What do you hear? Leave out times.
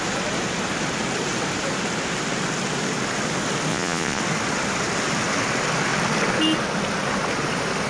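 Floodwater rushing across a road in a steady wash, with trucks driving through it.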